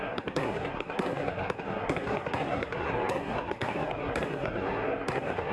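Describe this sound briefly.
A 144-shot compound firework cake firing continuously: a dense stream of launches and aerial bursts, bang after bang.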